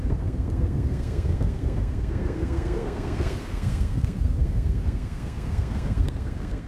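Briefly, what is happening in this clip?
Wind buffeting the microphone over the wash of sea waves around a sailing yacht, a dense rushing noise that gusts up and down.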